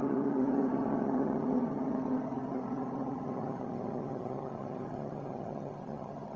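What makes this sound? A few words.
engine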